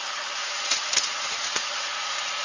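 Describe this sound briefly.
Lego bricks clicking and clattering as pieces are picked from the pile and pressed onto the model: a few sharp clicks in small clusters, over a steady hum.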